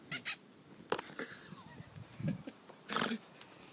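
A hedgehog huffing right at the microphone: a quick pair of sharp puffs near the start, then quieter snuffling and rustling in dry leaves.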